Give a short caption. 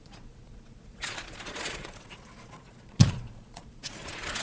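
Plastic LEGO plates of a flexible waving-square sculpture clicking and rattling against one another as the stack is bent and twisted by hand, with three sharper knocks.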